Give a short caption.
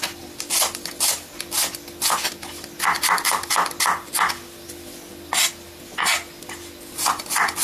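Chef's knife slicing shallots thinly on a bamboo cutting board.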